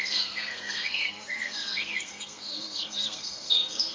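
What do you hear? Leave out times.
Small garden birds chirping almost without a break, with a few lower twittering phrases in between.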